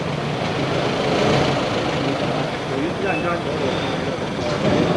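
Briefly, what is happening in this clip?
A minivan's engine running as it drives up and pulls to a stop.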